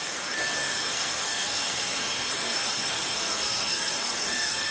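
UV curing machine running, its lamp housings' cooling fans giving a steady, loud rushing hiss with a few faint, high, steady whines over it.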